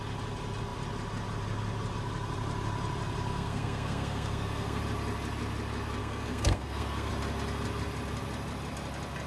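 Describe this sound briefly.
Caterpillar C9 8.8-litre diesel engine idling steadily, with three short sharp clicks spread through it.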